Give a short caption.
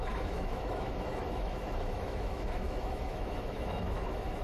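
Passenger train running along the track: a steady low rumble with a few faint clicks from the wheels.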